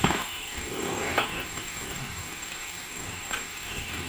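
Cardboard retail box of a Corsair H60 cooler being handled and turned over: a few brief soft scrapes and taps over a steady hiss.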